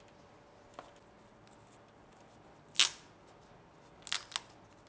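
Thin plastic protective sleeve around a new phone crinkling as gloved hands pick it up and handle it: a soft tick about a second in, a sharp crinkle around the middle, and two more in quick succession near the end.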